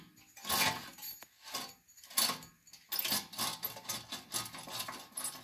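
Bare rear wheel hub of a 1984 Mercedes 300SD W126, axle shaft out, spun by hand: the failed wheel bearing gives a nice and crunchy grinding. There are a few short turns about a second apart, then a longer run of grinding over the second half. The crunch is the sign of a bad wheel bearing whose races are being ripped to shreds.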